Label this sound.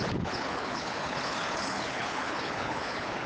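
ambient noise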